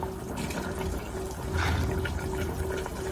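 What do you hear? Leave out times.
A wooden spoon stirring the wet, saucy meat in a stainless steel pot of deer adobo, the liquid sloshing.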